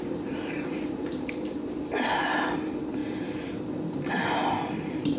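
Close-miked eating sounds: two short noisy mouth sounds about two seconds apart, over a faint steady room hum.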